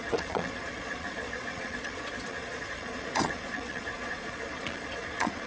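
A few light knocks and clinks of kitchenware, four in all, the second the loudest, over a steady low hum, as grapeseed oil is added to milk in a stainless steel bowl.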